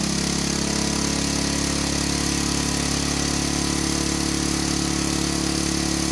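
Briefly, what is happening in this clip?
Portable generator's engine, fitted with the Thunderstorm generator device, running steadily under load from a fan heater and a UV bulb.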